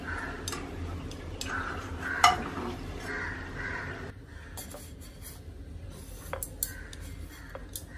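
Kitchen cooking sounds: a sharp knock of a utensil against a nonstick frying pan about two seconds in, then a few light clicks of chopsticks against a plate.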